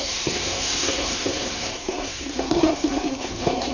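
Blended tomato puree poured into hot oil and masala paste in a kadai, sizzling with a steady hiss, while a wooden spatula stirs and scrapes the pan with short knocks in the second half.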